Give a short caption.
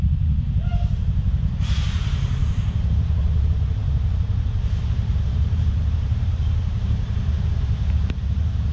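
Steady low rumble of the Lite Cat 2 catamaran ferry's engines running under way, heard throughout its vehicle deck.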